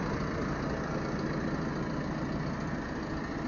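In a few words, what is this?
tractor engine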